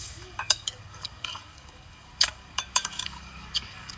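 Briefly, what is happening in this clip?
Metal spoons clinking and scraping against ceramic plates and a soup bowl as people eat, in scattered irregular clinks.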